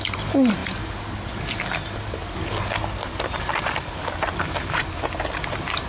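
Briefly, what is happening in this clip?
Close-miked mouth chewing sticky rice and curried vegetables by hand, with many small wet clicks and smacks.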